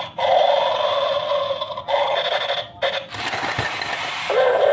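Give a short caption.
Battery-powered toy bulldog game playing recorded dog sounds through the small speaker in its bowl.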